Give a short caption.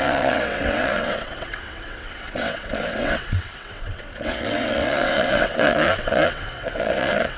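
Off-road dirt bike engine being ridden hard, its revs rising and falling over and over.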